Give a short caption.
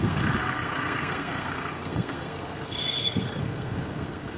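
Escorts pick-and-carry crane's diesel engine running as it hoists a load.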